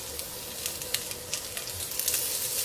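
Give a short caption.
Sausage and rice cake skewers sizzling in hot oil in a frying pan, a steady hiss with frequent small crackles, as they fry until golden.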